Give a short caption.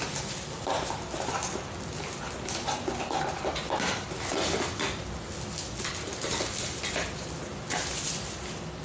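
Handling noise from unwrapping a mini LED video light.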